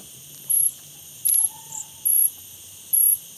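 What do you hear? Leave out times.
Crickets chirping in a regular beat over a steady high insect hum.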